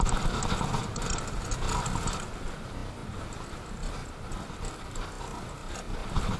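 Mountain bike clattering down a rough dirt trail: knocks and rattles from the bike as it runs over bumps, with a hard knock just after the start.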